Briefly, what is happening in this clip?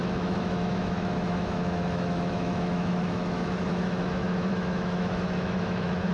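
Snowmobile engine running steadily under way.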